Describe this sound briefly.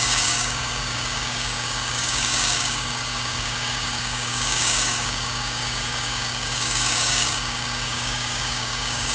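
Electric drill spinning a flex hone in an engine cylinder bore, stroked up and down to cut a cross-hatch in the cylinder wall.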